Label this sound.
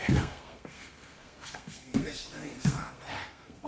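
mat impacts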